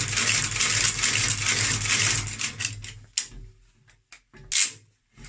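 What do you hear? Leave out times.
Industrial sole-stitching machine running, stitching the outsole with a rapid, even clatter over a motor hum.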